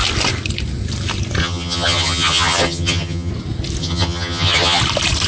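Bare hands scooping, squelching and slapping wet mud in the shallow water of a flooded rice paddy, with irregular small splashes and trickling water, as the mud is packed into a field bund.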